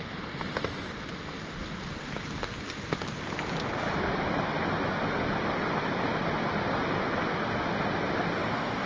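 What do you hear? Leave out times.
Steady rain falling, with many separate drops ticking through the hiss.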